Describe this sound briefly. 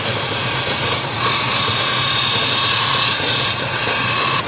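Combination belt-and-disc sander running with a steady motor hum.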